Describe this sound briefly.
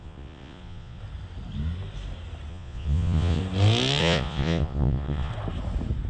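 Mazda RX-8's twin-rotor Wankel rotary engine revving up and down again and again as the car drifts sideways on snow.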